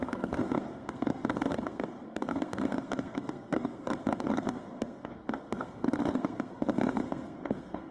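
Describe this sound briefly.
Aerial fireworks display: shells bursting one after another in many sharp bangs and crackles, over a continuous rumble.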